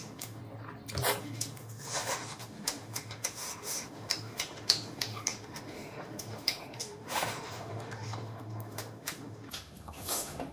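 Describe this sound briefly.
Mouth sounds of eating a spicy chicken leg: chewing and wet lip-smacking, many short irregular smacks and clicks.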